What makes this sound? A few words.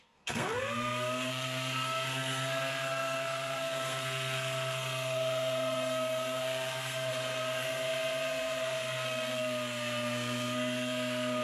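power tool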